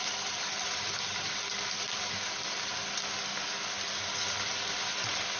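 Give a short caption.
Bombay duck fish fritters deep-frying in hot oil in a wok: a steady sizzle with scattered crackling pops.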